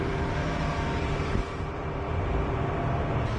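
Heavy diesel engines of a concrete pump and mixer truck running steadily, a low rumble with a steady whine over it. The sound dips briefly about one and a half seconds in.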